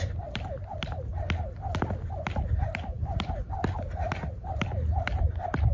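Jump rope turning and slapping the exercise mat about twice a second during one-footed hops, in an even rhythm.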